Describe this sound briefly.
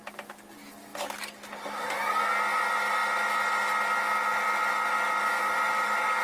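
Wood lathe running.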